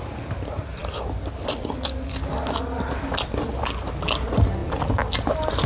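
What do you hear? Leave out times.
Close-miked chewing and mouth sounds of a man eating rice and chicken curry by hand: irregular wet smacks and clicks.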